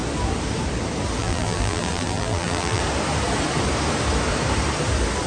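Mountain stream cascading over rocks, a steady rushing.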